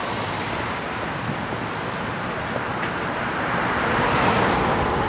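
City street traffic noise: cars and taxis driving by in a steady wash, swelling louder about three and a half to four and a half seconds in as a vehicle passes.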